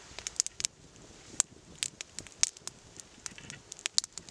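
Small wood campfire crackling, with irregular sharp pops and snaps, several a second.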